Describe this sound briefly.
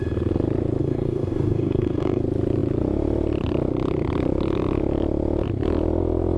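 Dirt bike engine running steadily under way over a rough, muddy track, with the rattle and clatter of the bike over bumps.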